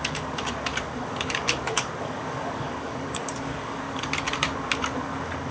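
Typing on a computer keyboard in short bursts of quick key clicks with brief pauses between, over a faint steady hum.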